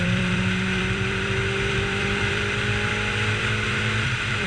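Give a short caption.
Honda CRX race car's four-cylinder engine under hard acceleration.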